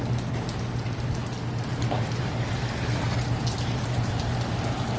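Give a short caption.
Steady rain falling.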